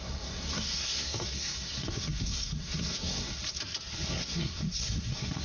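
Car cabin noise: a steady low engine and road rumble with hiss, which becomes bumpier and uneven about one and a half seconds in.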